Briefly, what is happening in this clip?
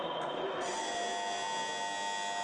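Voices and shouts of players and spectators echoing in a sports hall during a futsal match.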